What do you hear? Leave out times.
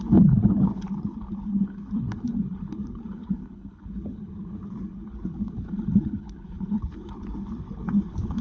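Low rumble and sloshing of moving water, as picked up by a camera underwater while snorkeling, with scattered small clicks.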